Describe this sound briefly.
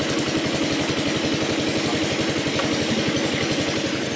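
A small engine running steadily at a constant speed.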